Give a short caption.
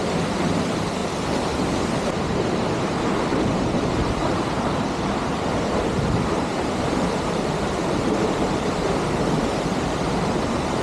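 Hunua Falls in full flow: a loud, steady rush of falling water with no breaks or distinct events.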